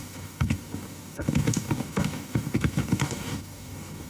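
Computer keyboard being typed on: a quick, uneven run of key clicks starting about half a second in and stopping shortly before the end.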